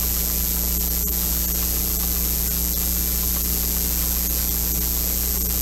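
Low-level room tone: a steady electrical hum under an even hiss, with one faint click about a second in.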